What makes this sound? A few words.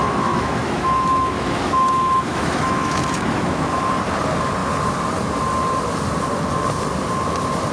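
backup alarm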